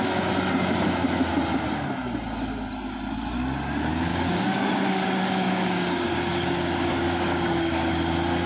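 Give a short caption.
Caterpillar D6R XL bulldozer's diesel engine running hard while the dozer pushes brush and felled trees, its note dipping and recovering several times as the blade takes load.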